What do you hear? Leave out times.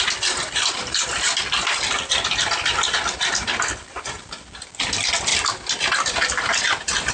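Shiba Inus chewing raw cabbage leaves: irregular crisp crunches and crackles.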